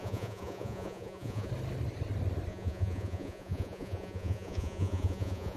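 Ocean surf breaking and washing over a dark rock shelf: a steady rush of water with a low rumble, swelling slightly a couple of times, with wind on the microphone.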